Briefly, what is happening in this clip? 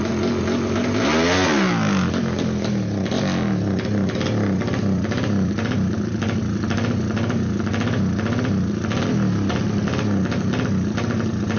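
Bored-up 225 cc single-cylinder four-stroke drag bike engine, built from a Honda GL Pro, running through a racing exhaust.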